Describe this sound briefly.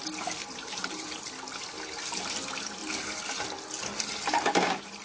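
Kitchen tap running into a stainless steel sink.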